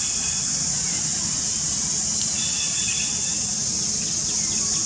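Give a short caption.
Steady, high-pitched insect drone, with short chirping trills coming and going over it and a low, steady rumble underneath.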